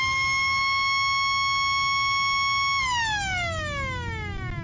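DNI3712 mechanical rotary siren (6–17 V DC) sounding: a loud, steady wail that, about three seconds in, winds down with steadily falling pitch as the rotor slows.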